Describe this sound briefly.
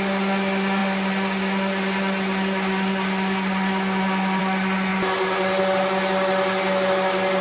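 Electric random orbital sander running steadily with a constant hum as it sands the wooden pickaxe handle.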